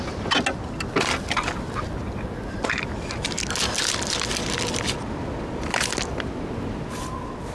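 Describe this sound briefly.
Handling sounds inside a car: sharp clicks and rattles as the glove box is worked and small objects are handled, with rustling in between.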